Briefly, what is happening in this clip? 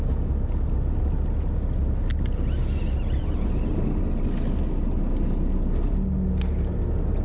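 Steady low rumble of a fishing boat's engine running, mixed with wind buffeting the microphone. A few sharp clicks break through.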